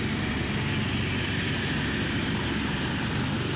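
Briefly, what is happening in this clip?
Eurocopter AS365 N3 Dauphin helicopter running on the ground.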